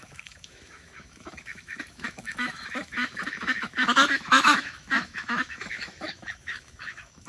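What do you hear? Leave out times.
White domestic ducks quacking on and off.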